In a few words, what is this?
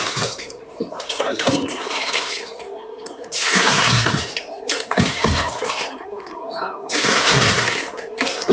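water pouring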